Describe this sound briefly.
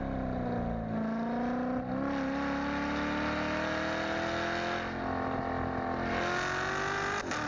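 Supercharged 6.2-litre LT4 V8 of a C7 Corvette Z06 with an X-pipe exhaust, heard from inside the cabin.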